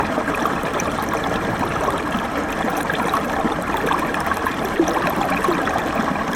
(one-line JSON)
{"title": "Minnehaha Avenue, Takapuna, Auckland, New Zealand - On the edge of lake and sea", "date": "2020-08-26 17:30:00", "description": "Moving through various sonic fields between the Pupuke Lake out-flow and lava and the sea", "latitude": "-36.78", "longitude": "174.78", "altitude": "7", "timezone": "Pacific/Auckland"}